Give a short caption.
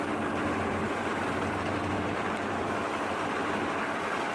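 Diesel engines of large multi-deck river passenger launches running under way, a steady drone mixed with the rush of churning water and wake.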